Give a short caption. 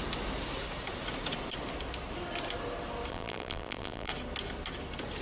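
Light, irregular metallic clicks and ticks as the ceramic ring and its retaining nut are fitted and screwed tight by hand on a fiber laser cutting head, over a steady low hum.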